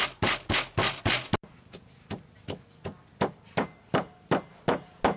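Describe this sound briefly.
Wooden pestle pounding red chillies in a wooden mortar.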